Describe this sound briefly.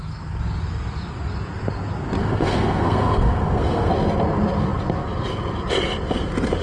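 Handling noise of a camera being worked down into an engine cylinder bore: scattered sharp knocks and clicks against the block.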